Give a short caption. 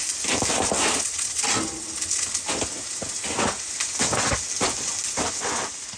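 Irregular crackling and popping over a faint hiss from a Winnerwell wood-burning camp stove, with diced potatoes and onions frying in a skillet on top.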